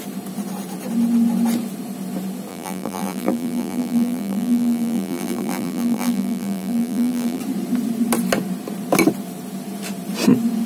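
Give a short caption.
Light scratching of a fine tip on watercolour paper as a signature is written, with a few sharper clicks late on and a steady low hum underneath.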